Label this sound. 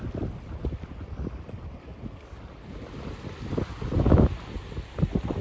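wind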